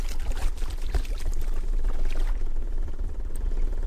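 Water splashing and sloshing as a small cod held in a lip grip is dipped and kicks in the sea beside a small boat, most busily in the first couple of seconds. A steady low rumble runs underneath.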